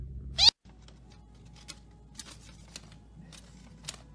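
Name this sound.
cat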